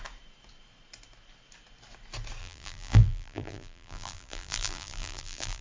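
A sealed hockey card box being opened by hand: small clicks and scraping, a single loud thump a little after three seconds in, then the crinkle and tearing of wrapping near the end.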